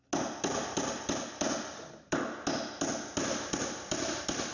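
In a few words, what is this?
drill and hammer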